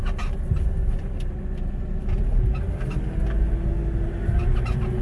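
JCB telehandler's diesel engine running steadily as the machine drives along, heard from inside the cab, with scattered light knocks and rattles.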